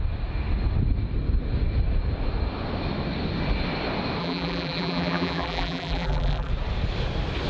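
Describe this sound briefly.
Airbus A400M's four TP400 turboprop engines with eight-bladed propellers running on a low pass: a continuous drone with a high whine over a low rumble.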